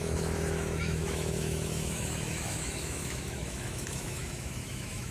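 A motor engine running steadily, fading away over the second half.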